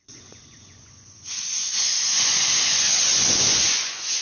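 Homemade potassium nitrate–sugar rocket motor in a PVC pipe casing. A quieter fizz from the lit fuse gives way, about one and a half seconds in, to the motor igniting with a loud, steady hiss that lasts about two and a half seconds and then fades as the rocket climbs away.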